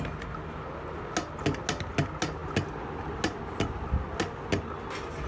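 A dozen or so sharp metal-on-metal knocks and clinks at uneven spacing, from about one and a half to four and a half seconds in, as steel starter-motor parts are handled and seated into the drive-end housing. A steady low workshop hum runs underneath.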